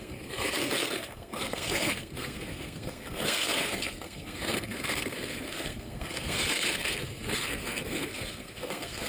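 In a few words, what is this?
snowboard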